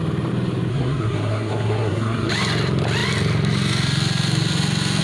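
Steady low mechanical hum like a running engine, with a hiss joining about halfway through.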